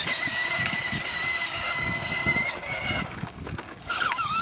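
A children's battery-powered ride-on ATV's electric motor whines steadily as its plastic wheels rumble over asphalt. The whine cuts out a little under three seconds in, then dips and winds back up in pitch near the end as the motor starts again.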